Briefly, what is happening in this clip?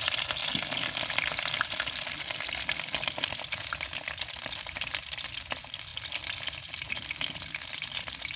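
Cauliflower florets sizzling loudly in hot oil in a metal wok as they are browned.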